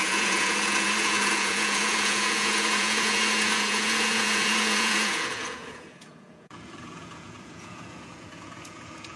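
Electric countertop blender running at full speed, pureeing soaked red dates in water, with a steady motor hum. It switches off about five seconds in and winds down.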